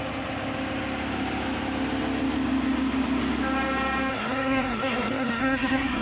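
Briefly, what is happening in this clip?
Horn of a passing Harsco rail track maintenance machine, sounded in long blasts.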